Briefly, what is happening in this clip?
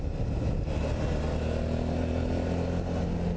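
Suzuki V-Strom V-twin motorcycle engine pulling the bike along a winding road, its note rising and falling as the rider rolls the throttle on and off through the corners.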